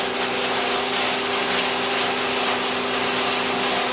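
Williams shredding mill running steadily, a constant machine noise with a steady hum, as mixed refuse of plastic, paper and wood is tipped into its feed hopper for a test run.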